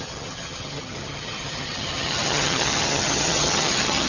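Strong wind blowing across the microphone: a rough rumbling hiss that gets louder about two seconds in and stays loud.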